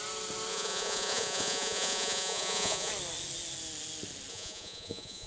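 SJRC F11s 4K Pro quadcopter's propellers buzzing as it hovers low and comes down to land on a low battery. The pitch wavers, then drops and fades away about three and a half to four and a half seconds in.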